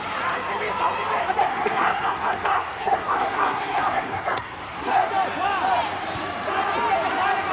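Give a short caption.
Several voices shouting over one another at ringside during a kickboxing exchange, with scattered thuds of punches and kicks landing.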